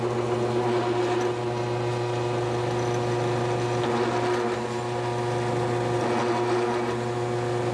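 Drill press running with a steady motor hum while a 1/4-inch bit bores into a red hardwood block. The loudness dips slightly a couple of times as the feed eases.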